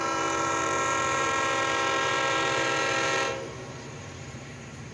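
Diesel locomotive air horn sounding one long, steady chord of several notes that cuts off about three and a half seconds in. A low steady rumble continues underneath.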